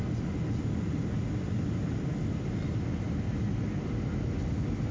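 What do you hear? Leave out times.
Boeing 757-300 cabin noise on final approach: a steady low rumble of the engines and airflow, with faint steady tones above it.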